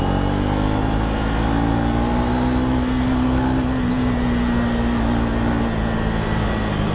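Triumph Speed 400's single-cylinder 400 cc engine pulling under throttle while riding, its note rising over about the first four seconds and then levelling off and easing slightly, over a steady rush of wind and road noise.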